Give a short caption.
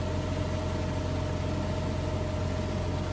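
Tractor engine running steadily at a constant speed, a low hum with a steady whine over it, while it powers the slow hydraulic raising of a mobile grain dryer's drying column.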